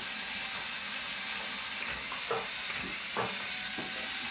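Two Lego Technic buggy motors spinning the ball-launch wheels of a table tennis robot at speed, a steady high-pitched whir. A few short clacks come in the second half as the crank-driven feeder pushes balls up the tube into the wheels and they are fired.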